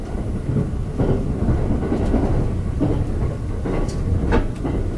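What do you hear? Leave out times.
Running noise of the Thunderbird limited express heard from inside a passenger car at speed.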